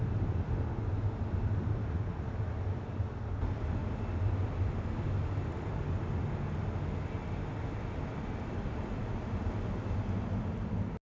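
Airbus A330-202's twin General Electric CF6-80E1 turbofans climbing out after takeoff: a loud, steady jet rumble heavy in the low end. It cuts off suddenly near the end.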